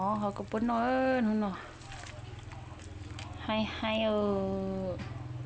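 A person's voice speaking in two stretches, the first at the start and the second from about three and a half seconds in, over a steady low hum.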